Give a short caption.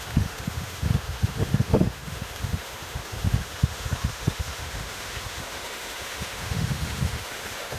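A small stream trickling and splashing over rocks, steady throughout.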